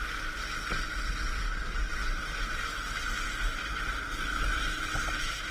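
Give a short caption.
A working boat's engine running steadily with a constant whine, while wind buffets the microphone in uneven low rumbles.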